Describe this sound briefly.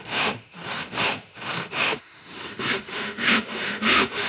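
Handsaw cutting through a softwood board, the teeth rasping back and forth.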